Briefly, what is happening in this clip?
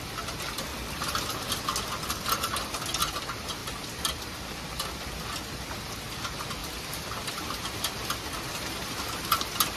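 Steady rain falling on trees and a wooden deck.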